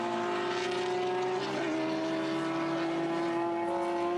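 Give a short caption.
Race car engines at full throttle, climbing in pitch and dropping back at each gear change, with the pitch swooping down and up again as cars brake, downshift and pass.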